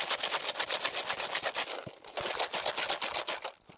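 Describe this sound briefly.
Damp feeder groundbait with pellets being mixed vigorously in a bucket.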